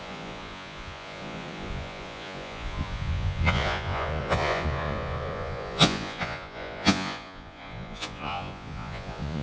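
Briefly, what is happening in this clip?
Shotguns firing at driven pheasants.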